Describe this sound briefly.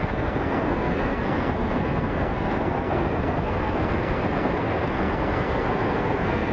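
A car being driven on a winding mountain road, picked up by a vehicle-mounted camera.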